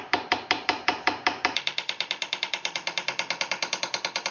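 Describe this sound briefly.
Steel graver cutting letters into a small brass plate held in a vise: a fast, even run of short scraping strokes.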